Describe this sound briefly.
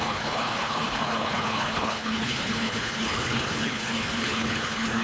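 Heat gun running steadily, a continuous whirring rush of its blower with a steady hum under it.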